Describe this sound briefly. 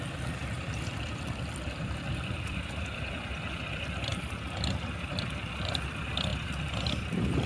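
Steady low rumble of a fishing boat's diesel engine running, mixed with wind on the microphone.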